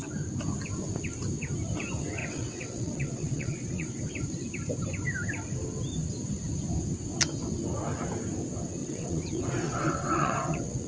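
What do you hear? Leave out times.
Many birds chirping over a steady high insect drone and a low, even background noise. A few sharp clicks stand out.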